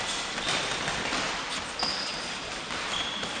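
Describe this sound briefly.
Sport shoes squeaking briefly on a sports-hall floor as boxers move while sparring, with scattered dull thuds of gloves and feet.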